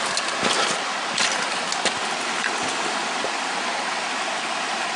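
Steady rushing of a shallow river flowing over stones, with a few short light clicks in the first three seconds.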